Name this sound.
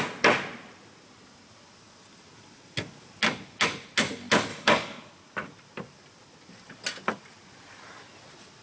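hammer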